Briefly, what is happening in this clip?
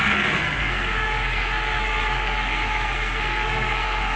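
Hyundai wheeled excavator's diesel engine running under load, with a steady whine over it as the hydraulics work the boom to lift the machine onto a flatbed truck.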